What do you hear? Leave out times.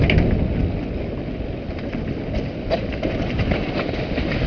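Mountain bike descending a dirt downhill trail, heard from a helmet-mounted camera: a steady low rumble of wind on the microphone and tyres on dirt, with the bike rattling and a few sharp clicks.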